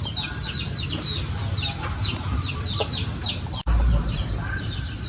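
Birds chirping: many quick, high, falling peeps, several a second and overlapping, over a low rumble. A brief gap about four seconds in, after which the rumble is louder.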